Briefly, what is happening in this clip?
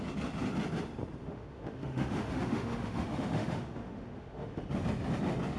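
Freight train of multilevel autorack cars rolling past close by, its wheels clattering on the rails.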